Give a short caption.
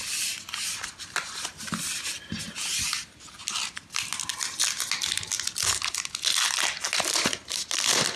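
Trading-card packs and their cardboard box handled by hand, with wrapper crinkling and tearing in irregular bursts.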